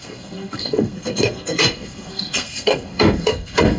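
Rear brake rotor and hub on a Nissan Xterra's M226 rear axle being rocked by hand: faint scraping and light clicks, then from about three seconds in a run of sharp knocks about three a second. The knocking is loose play from a failing axle bearing.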